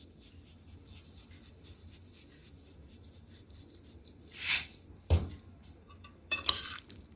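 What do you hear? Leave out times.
A metal spoon stirring mayonnaise-dressed shredded cabbage and carrot coleslaw in a glass bowl: soft wet squelching.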